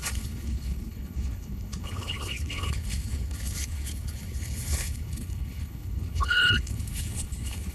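A baby macaque gives one short rising squeal about six and a half seconds in, over faint crackling as it moves on dry grass.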